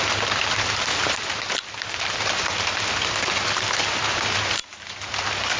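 Rain falling through dense foliage, a steady hiss with many single drops ticking close by. It dips briefly about four and a half seconds in.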